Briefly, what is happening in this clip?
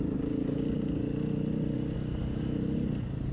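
Trail motorcycle engine running at low to moderate revs, its pitch rising and falling with the throttle over a rough stony track. A few sharp knocks from the bike jolting over stones.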